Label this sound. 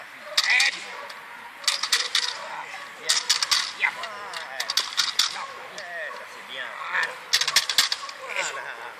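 training stick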